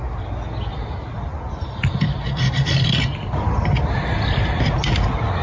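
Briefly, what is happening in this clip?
Hacksaw cutting through the steel spindle of a seized rear wiper arm: fairly quiet scratchy sawing strokes with a few sharp metallic clicks.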